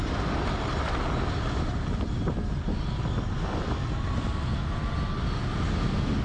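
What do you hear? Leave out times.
Wind buffeting the microphone while riding a 3000 W electric bike at speed.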